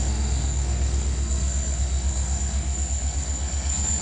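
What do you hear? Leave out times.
Union Pacific diesel locomotives rolling slowly past at close range: a deep steady engine rumble with the wheels running on the rails, a thin high squeal throughout and a few sharp clacks from the wheels.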